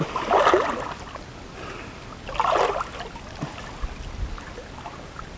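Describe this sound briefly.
A big splash as a person plunges into a river.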